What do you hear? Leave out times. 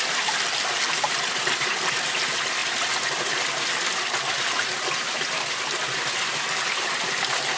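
Pond water pouring out of a bulkhead fitting and splashing into a homemade aquarium-tank pond filter, a steady splashing and trickling.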